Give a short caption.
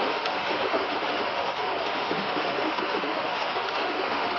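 Heavy rain falling steadily on conifer trees: a dense, even hiss of drops.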